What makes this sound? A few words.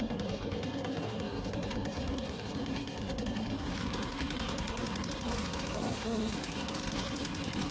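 chainsaw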